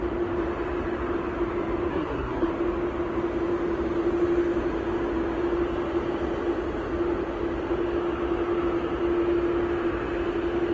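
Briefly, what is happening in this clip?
Antonov An-225 Mriya's six D-18T turbofan engines running at low taxi power: a steady jet hum carrying one constant mid-pitched tone.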